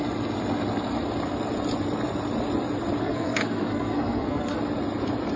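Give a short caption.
Sugar syrup boiling in a steel pan with rasgulla balls cooking in it: a steady bubbling hiss over a low hum.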